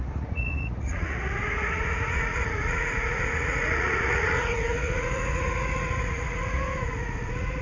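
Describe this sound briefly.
Small FPV racing quadcopter's brushless motors and propellers whining.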